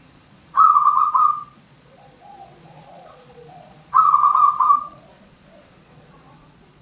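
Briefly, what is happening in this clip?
Zebra dove (perkutut) cooing.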